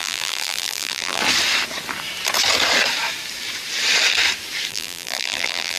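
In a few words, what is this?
concrete mixing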